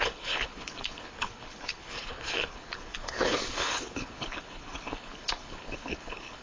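A steel spoon mashing and mixing rice and chutney in a wooden bowl: a string of sharp clicks and taps as the spoon strikes and scrapes the bowl.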